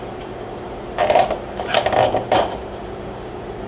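Deco mesh being scrunched by hand, giving a few short rustles and crinkles about a second in and again around two seconds, then one sharp tap.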